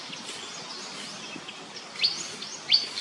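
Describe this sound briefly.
Birds calling in repeated bursts of short, sharp, high notes that sweep downward.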